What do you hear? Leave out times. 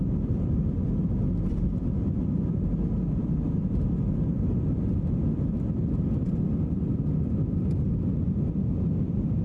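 Airbus A319's two IAE V2524-A5 turbofan engines at takeoff thrust, heard inside the cabin as a loud, steady rush through the takeoff roll, liftoff and initial climb.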